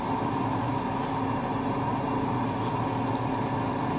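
Steady hum of a bench fume extractor fan running.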